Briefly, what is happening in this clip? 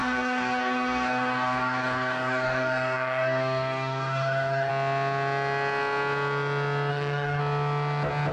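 Yamaha T-Max 500 scooter's parallel-twin engine, fitted with an opened-up exhaust and a modified transmission, running hard on a chassis dyno during a power run.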